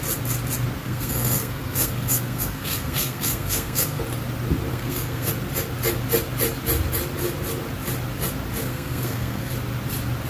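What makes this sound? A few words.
safety razor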